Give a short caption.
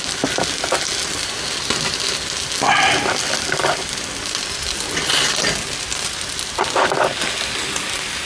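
Chicken pieces sizzling on a small charcoal grill, with short scrapes and knocks now and then as they are lifted off the grate onto a plate.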